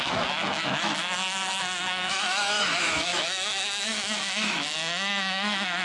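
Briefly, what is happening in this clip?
Small motocross bike engines revving, their pitch climbing and dropping as the throttles are worked.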